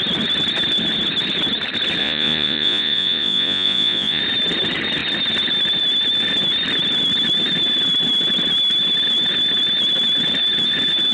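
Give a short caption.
Loud wind noise and running noise from a Keikyu New 1000 series train travelling at speed, with a steady high-pitched whistle over it that wavers slightly in pitch.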